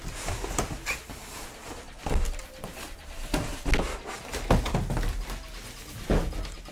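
Cardboard rubbing and scraping as a large inner box is slid up out of its outer carton, with several thumps of the boxes knocking against each other and the table.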